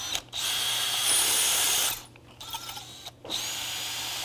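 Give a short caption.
Drill boring into a concrete floor with a standard Tapcon masonry bit, without hammer action: the bit grinds into the concrete over the whine of the motor.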